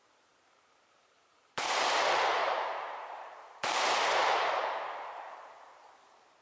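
Two 9mm pistol shots about two seconds apart, each a sharp crack that rings out and fades over a couple of seconds.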